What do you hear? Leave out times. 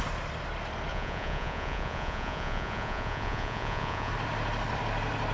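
2006 Western Star truck tractor's diesel engine idling steadily.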